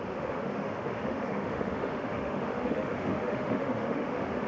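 Steady rushing of a small creek waterfall spilling over boulders.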